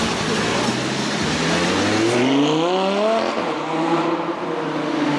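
Lamborghini Gallardo V10 engine accelerating hard away from a standstill: the note rises for about two seconds, drops sharply at an upshift about halfway through, then carries on at a steadier pitch as the car drives away.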